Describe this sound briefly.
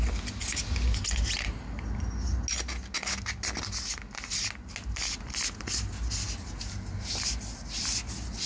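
Handling noise from loading a battery carrier of Fenix 3500mAh cells into an Acebeam flashlight and twisting its body tube on: irregular clicks, knocks and rubbing of metal parts against each other and against hands.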